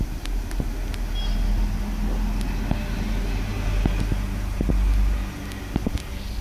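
Two cats chewing and crunching on scraps, heard as scattered sharp clicks. Under them runs a low rumble that swells and drops away about five and a half seconds in.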